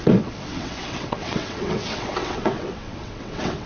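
A single sharp knock under half a second in, followed by quiet rustling and a few faint taps.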